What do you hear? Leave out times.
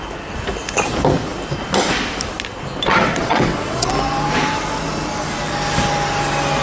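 A few sharp clicks and knocks from the Audi A4 estate's tailgate.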